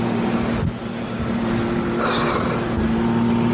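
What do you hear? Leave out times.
Several robot vacuums running at once.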